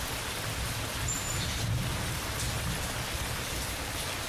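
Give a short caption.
Steady rain falling, with scattered individual drops ticking.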